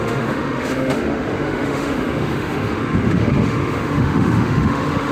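Engine of a large forklift running steadily as it drives up close, carrying a stack of crushed car bodies, a little louder in the second half.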